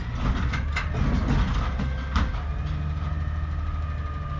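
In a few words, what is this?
garbage truck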